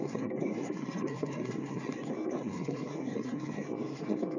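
2007 Nissan Versa's air-conditioning blower fan running steadily on speed three of four: a loud, even rush of air from the dash vents heard inside the cabin, with a steady low hum underneath.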